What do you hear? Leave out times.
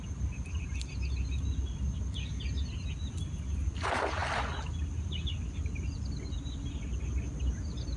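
Birds chirping over a steady low rumble and a steady high whine.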